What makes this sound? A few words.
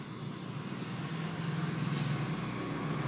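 motor rumble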